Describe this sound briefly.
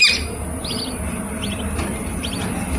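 Budgerigars chirping and chattering in many quick, short calls.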